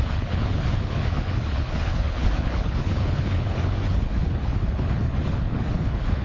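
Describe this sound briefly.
Wind buffeting the microphone in a steady low rumble, over the hiss of ocean surf breaking on the beach.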